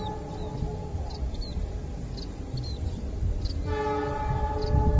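Train horn sounding twice, faint: one long blast that ends about a second in, then a second blast starting near the end and held, each a chord of several steady tones. A low rumble and a few faint short chirps run underneath.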